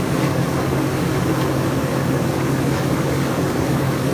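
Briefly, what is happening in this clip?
Brush-roller ginger washing machine running steadily: a constant motor hum under the even churning noise of the rotating brush rollers and water spray working a load of ginger.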